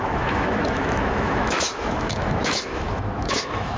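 Pneumatic coil roofing nailer firing several shots about a second apart, each a sharp crack, as nails are driven through step flashing into the roof deck.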